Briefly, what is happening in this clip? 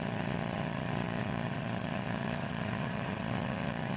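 Engines running steadily at a constant speed: a Kubota mini excavator's engine working as it digs and loads soil, alongside a small motorised muck-truck dumper.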